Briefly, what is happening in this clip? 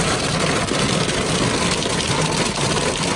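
Heavy hailstorm: hailstones and rain pouring down onto asphalt make a loud, dense, steady hiss.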